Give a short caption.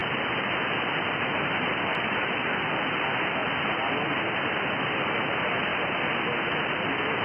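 Steady shortwave static from a software-defined radio receiver in upper-sideband mode, with no clear signal on the channel. Underneath is a faint, steady high whine.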